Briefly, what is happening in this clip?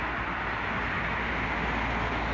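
Road traffic passing close by.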